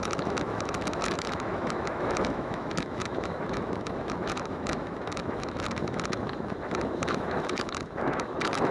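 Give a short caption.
A bicycle rolling on city pavement, recorded from a camera mounted on the bike: steady tyre and wind rumble with frequent sharp clicks and rattles as it rides over bumps.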